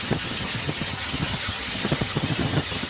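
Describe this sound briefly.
Plasma cutter cutting through steel plate: a loud, steady hiss with a fine crackle while the arc runs.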